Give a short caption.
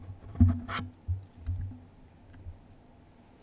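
Handling noise as a camera is moved and repositioned: a few sharp knocks and bumps with light rustling.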